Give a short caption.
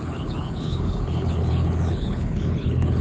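A steady low rumble.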